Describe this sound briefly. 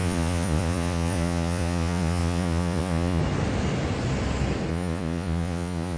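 City road traffic.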